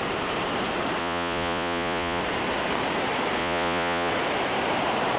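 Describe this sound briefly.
Steady rushing noise of a flooded river running fast and high.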